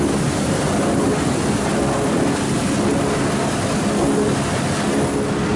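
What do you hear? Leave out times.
Loud, steady machinery noise of a plastic film recycling line.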